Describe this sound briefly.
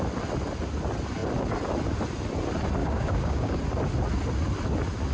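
Wind buffeting the microphone over the rush of spray and water off the hull of a motor yacht running fast.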